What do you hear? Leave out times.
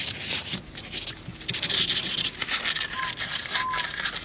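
Hand-sanding the brass cap and band of a model steam locomotive's painted smoke stack with a small abrasive pad: scratchy rubbing strokes with brief pauses between them.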